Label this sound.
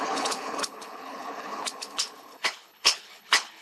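forging hammer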